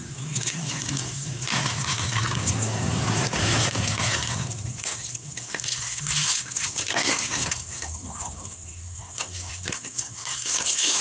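Cardboard parcel and clear packing tape torn and crumpled by hand, irregular tearing and crackling.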